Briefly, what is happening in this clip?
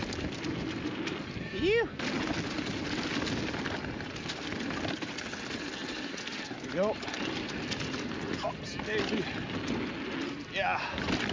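Orbea Occam LT mountain bike ridden fast down a steep, rocky dirt trail: continuous tyre roar and rattling of the bike over rock and dirt, with wind buffeting the microphone.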